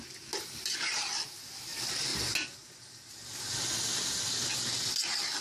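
Ground beef sizzling as it fries in a large aluminium stockpot while a spatula stirs it. The sizzle rises and falls with the stirring, broken by several sharp scrapes and knocks of the spatula against the pot.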